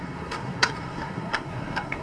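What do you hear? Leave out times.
Scattered metal clicks and taps of a hand wrench and bolts as an engine block is bolted down onto its oil pan.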